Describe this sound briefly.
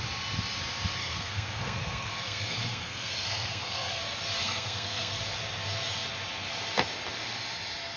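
A knife blade scraping and sawing along the sealed top of a cardboard earbuds box, cutting its plastic wrap: a steady scraping noise that swells and eases.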